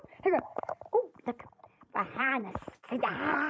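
A woman's voice making short wordless vocal sounds that slide up and down in pitch, with a longer, breathier drawn-out sound near the end.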